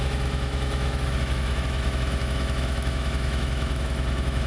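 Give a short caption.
Diesel engines of heavy lifting plant running steadily with a constant hum.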